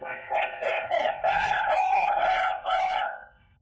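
A man screaming in pain after a stingray sting: a string of loud, drawn-out cries, short ones at first and then longer held wails, with a brief break near the end.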